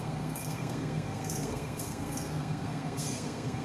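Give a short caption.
A steady low mechanical hum with a faint high whine, like machinery or ventilation running.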